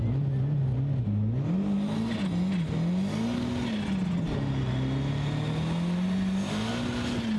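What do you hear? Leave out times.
Car engine heard from inside the cabin while driving, its pitch rising and falling repeatedly as the revs climb and drop through the gears.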